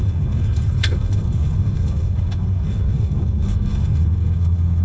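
Ute driving on a gravel road, heard from inside the cab: a steady low rumble of engine and tyres, with one sharp tick about half a second in.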